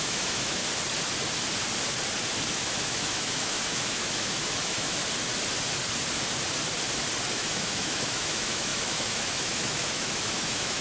Seven Lakes Dr, Tuxedo, NY, USA - Water Over The Rocks
Water running under an overpass into Lake Skannatati, Harriman State Park. The water runs from right to left over a series of rocks, the source of the water being Lake Askoti.
[Tascam DR-100mkiii & Primo EM-272 omni mics]
Orange County, New York, United States, 25 August 2021